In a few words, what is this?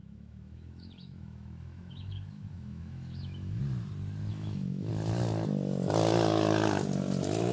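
dirt bike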